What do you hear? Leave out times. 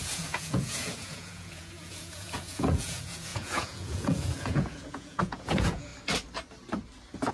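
Footsteps, knocks and rustling as someone climbs into a motorhome and moves through its cabin.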